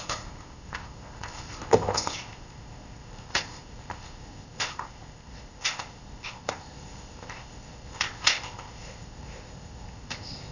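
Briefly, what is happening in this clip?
Scattered sharp clicks and knocks, a few of them louder, as a 20-inch KENDA folding-bike tyre is pushed by hand onto a spoked bicycle wheel rim.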